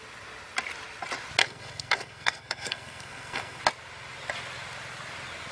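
A metal spatula stirring whole crabs in a hot wok, clacking and scraping against the pan and the crab shells about ten times over a steady frying sizzle; the clacks stop about two-thirds of the way through, leaving the sizzle.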